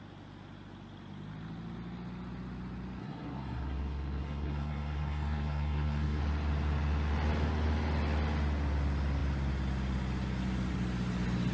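A vehicle's engine running at a low, steady pitch, growing steadily louder from about a second in.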